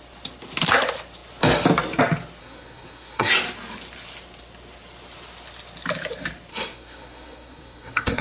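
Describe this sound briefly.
Small electric food chopper with a press-down motor top, blending pieces of raw cod into fish paste: after the clicks and knocks of the plastic bowl, blade and lid being fitted.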